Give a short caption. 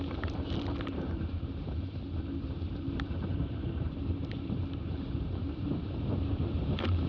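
Wind buffeting the microphone and water rushing past the hulls of a Hobie 20 catamaran sailing at speed, a steady rumbling hiss.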